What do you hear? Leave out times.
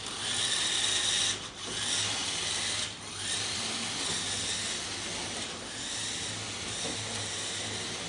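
Märklin 1022 electric motor whirring steadily through its reduction gearing as the metal construction-set locomotive runs along two-rail G gauge track, with a low hum under a higher whine.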